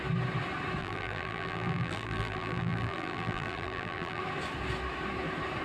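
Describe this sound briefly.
Electric lime mortar pan mixer running: its rollers and scraper blades churn dry lime and sand in the steel pan with a steady mechanical rumble.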